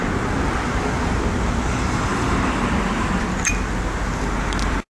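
Steady background rumble of traffic and room noise, with a single sharp click a little over halfway through as the steel bush driver pieces are handled. The sound cuts off abruptly to silence near the end.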